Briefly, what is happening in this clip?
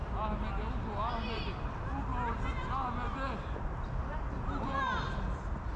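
Distant shouts and calls from players and coaches across a football pitch, over a steady low rumble.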